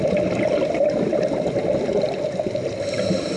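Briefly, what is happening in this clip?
Scuba diver's regulator breathing heard underwater.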